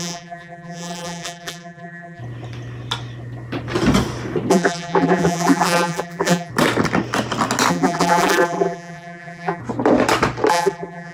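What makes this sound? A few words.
makeup compact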